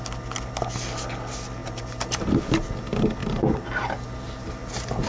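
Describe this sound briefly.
Gloved hands handling a trading card and sliding it into a clear plastic holder: soft scrapes, rustles and small taps of card and plastic.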